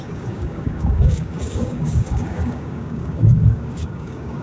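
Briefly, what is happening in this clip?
Car driving along a city street: a steady low road and engine rumble.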